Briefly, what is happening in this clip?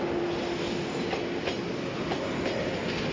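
Container freight wagons rolling past: a steady rumble with rhythmic clickety-clack of the wheels over the rail joints.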